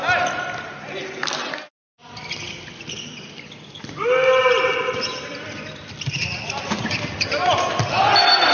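Indoor handball match in a near-empty sports hall: the ball bouncing on the court floor, with players shouting. One long held shout comes about four seconds in. The sound drops out for a moment about one and a half seconds in.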